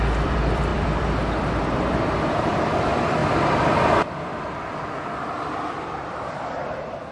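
Road traffic noise: a vehicle growing louder, then cut off abruptly about halfway through, followed by a quieter steady traffic hum that drops a little further near the end.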